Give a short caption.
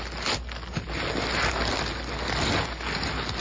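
Thin plastic garment bag crinkling and crackling as it is handled and pulled open.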